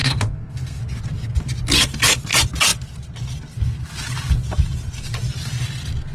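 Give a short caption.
Paper being handled and rubbed against paper on a tabletop.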